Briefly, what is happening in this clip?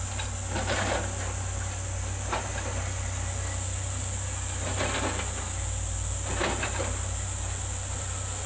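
Diesel engines of hydraulic excavators running steadily at a distance, with irregular sharp clanks and knocks as the buckets and booms work the earth. A steady high-pitched hiss runs over it.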